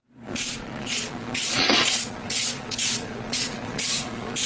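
Ratchet wrench running down the connecting-rod cap nuts on a 440 Mopar big-block: short rasping strokes, about two a second, over a steady low shop hum.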